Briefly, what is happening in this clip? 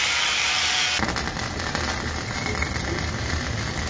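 Wire-feed welder arc crackling and sizzling as steel frame tubing is welded.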